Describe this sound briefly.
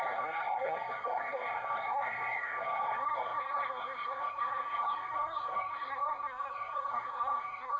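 RG-99 radio receiver's speaker playing on-air voices, thin and band-limited.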